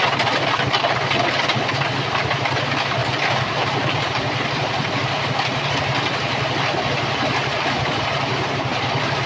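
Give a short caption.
Heavy rain pelting a semi-truck's windshield and cab, heard from inside the cab, over the steady drone of the truck's Detroit DD15 diesel engine under way.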